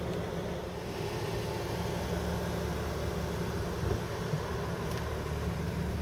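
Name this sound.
truck engine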